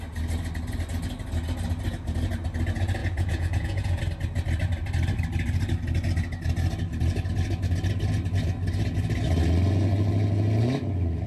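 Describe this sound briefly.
1968 Pontiac GTO's V8 engine running at a steady pace.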